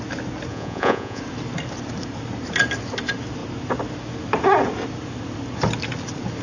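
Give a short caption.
Hand-turned screw-type caliper piston tool clicking and clinking against a single-piston brake caliper as the piston is forced back into its bore, past a stiff new seal. The metal clicks come irregularly, a few of them ringing briefly.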